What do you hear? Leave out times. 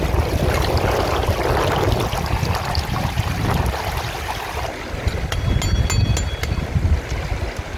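Shallow river water running over stones.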